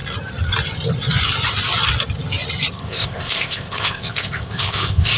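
Gourd-vine leaves rustling as a hand pushes through them, with a few sharp clicks and snaps in the second half.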